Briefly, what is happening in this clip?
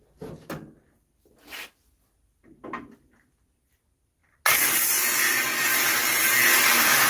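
Angle grinder working the sheet-steel front body of an International Scout 800: a few knocks.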